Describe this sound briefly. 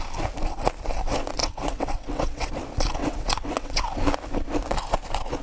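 Freezer frost being bitten and chewed close to the microphone: a continuous run of crisp, crackling crunches as the packed ice crystals break between the teeth.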